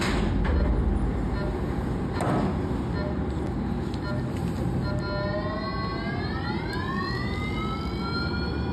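Phacoemulsification machine's aspiration tone during irrigation and aspiration: from about five and a half seconds in, a pitched tone glides steadily upward as the vacuum builds, then drops and starts rising again near the end. A sharp click about two and a half seconds in, over a steady low hum.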